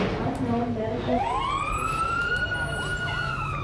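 Fire engine siren winding up: one wail that rises steeply about a second in, then holds and slowly falls.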